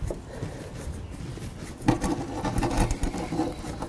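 Hands twisting the threaded plastic lock ring collar of an IP68 weatherproof wiring connector on a braided harness: small rubbing and clicking, busier from about halfway through as the collar is tightened down.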